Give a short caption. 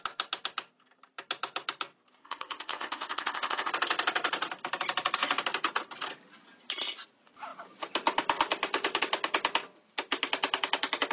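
Electric drill boring into a car's sheet-metal body panel, running in rapid chattering bursts with short pauses.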